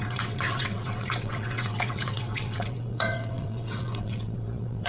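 A spoon stirring white beans and broth in an enameled cast-iron pot: soft wet sloshing with small taps, a ringing clink about three seconds in, and another just before the end.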